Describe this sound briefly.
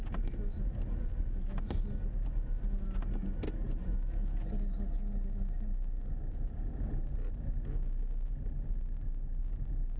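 Cabin noise of a car driving slowly on a snow-covered road: a steady low engine and tyre rumble, with scattered sharp clicks.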